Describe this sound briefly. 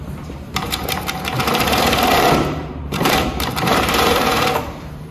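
Kansai Special 1404PMD four-needle chainstitch sewing machine stitching a waistband.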